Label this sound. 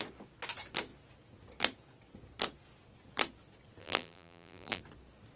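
clicks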